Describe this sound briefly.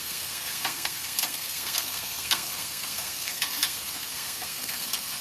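Hail falling with rain: a steady dense hiss studded with many sharp clicks of hailstones striking.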